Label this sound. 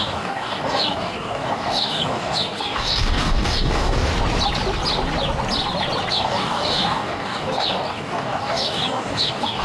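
birds and fountain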